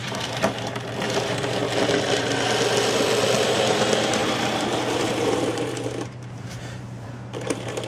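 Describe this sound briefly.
N gauge model locomotive's small electric motor whirring as its wheels run along the track. It grows louder as the train comes close.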